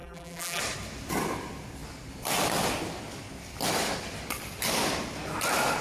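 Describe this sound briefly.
Badminton rally.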